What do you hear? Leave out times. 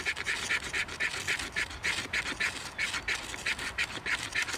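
Ferro rod being struck hard with a scraper to throw sparks onto tinder.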